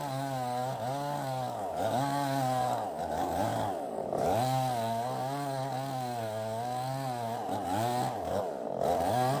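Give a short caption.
Two-stroke petrol chainsaw ripping lengthwise along a curved rambutan log, its engine pitch wavering and sagging and climbing back again several times as the chain bites into the wood.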